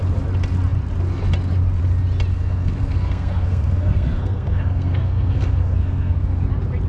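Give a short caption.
Steady low wind rumble on the microphone of a moving bike-mounted action camera.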